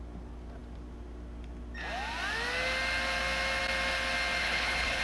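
Cordless drill starts about one and a half seconds in, spinning up with a rising whine, then runs at a steady pitch while drilling a screw hole in the Jeep's third brake light mount.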